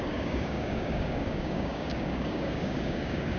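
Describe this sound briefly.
Steady rush of a fast river running over rocks and riffles, with a few faint ticks.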